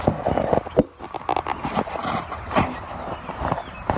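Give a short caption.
A rooster crowing.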